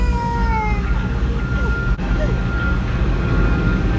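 Low, steady rumble of an idling car heard from inside its cabin, with a thin steady high tone over it. During the first second a drawn-out high, slightly falling vocal sound rises above it.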